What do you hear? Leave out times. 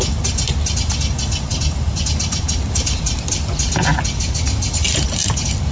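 Scattered small metallic clicks and taps of a wrench and screwdriver working the bolts on a small battery's terminals as the cables are fastened, over a faint low steady rumble.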